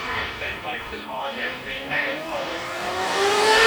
Jacksons Ln, Scarborough, UK - gold cup 2022 ... 600cc qualifying ...
the steve henshaw gold cup 2022 ... 600cc qualifying group 1 and group 2 ... dpa 4060s clipped to bag to zoom f6 ...
16 September